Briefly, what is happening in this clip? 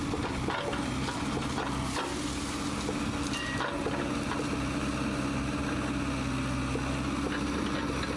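Kubota U-45 mini excavator's diesel engine running under load while it digs out tree roots, its note stepping up and down a few times.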